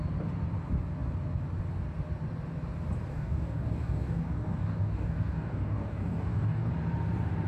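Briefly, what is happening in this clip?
Düwag MGT6D low-floor tram running past on its track, a steady low rumble that grows louder as it comes close.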